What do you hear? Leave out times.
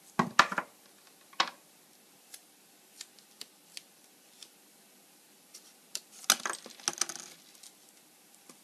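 Black adhesive tape being pulled off its roll and pressed onto a cardboard toilet-roll tube, with small taps and crinkles from handling.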